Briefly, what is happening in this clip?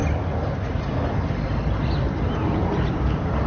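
Several English bulldogs breathing heavily as they walk, with a few bird chirps over it.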